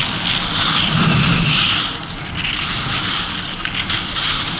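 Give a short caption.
Skis hissing and scraping over hard-packed snow.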